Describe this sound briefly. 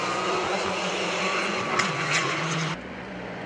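Rally car's turbocharged engine running hard through a bend.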